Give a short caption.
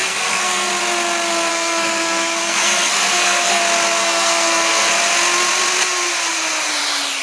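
A few scattered knocks.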